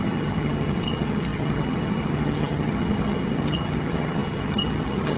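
Steady low hum of room machinery under a constant background noise, with a few faint short ticks.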